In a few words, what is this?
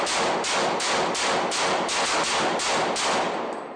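pistol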